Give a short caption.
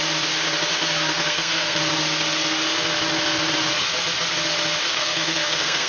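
Hand-held angle grinder with a sanding attachment running steadily while sanding the wood of a carved vase, its motor tone held even under the rasp of the abrasive.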